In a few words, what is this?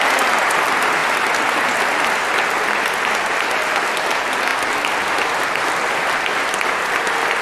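audience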